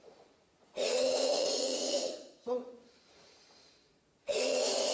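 A karateka's forceful, throaty breath, heard twice, each about a second long, typical of the ibuki breathing of Kyokushin kata. Between the two breaths comes a short shouted count.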